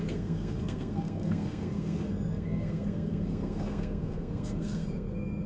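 Steady low hum inside a turning observation-wheel capsule, with scattered light clicks over it.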